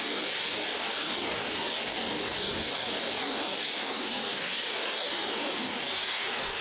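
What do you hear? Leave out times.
PKP EU07 electric locomotive hauling an Intercity passenger train past at speed.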